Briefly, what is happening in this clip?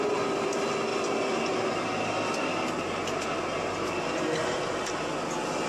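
Front-end loader's diesel engine running steadily as the machine drives, heard from the cab.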